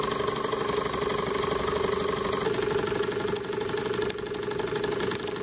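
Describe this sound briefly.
Retrol model steam dynamo plant running: its small brass steam engine turns smoothly and drives the dynamo, giving a steady, even running sound with a constant hum. The tone and loudness shift slightly a few times.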